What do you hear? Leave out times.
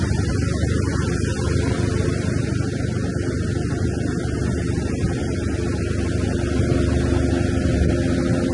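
Pacific surf breaking and washing up the sand, a steady low rumble.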